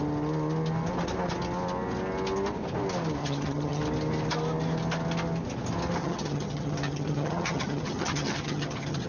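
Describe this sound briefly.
Rally car engine heard from inside the cabin, under hard acceleration on a gravel stage: the note climbs and drops repeatedly through gear changes. Gravel clatters and pings against the car's underside throughout.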